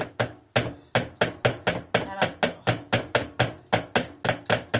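Hand wire whisk beating cake batter in a mixing bowl, knocking against the bowl in a fast, even rhythm of about five strokes a second.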